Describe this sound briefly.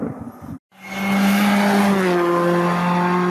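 Skoda Fabia Rally2 evo's turbocharged 1.6-litre four-cylinder engine driven hard as the rally car passes.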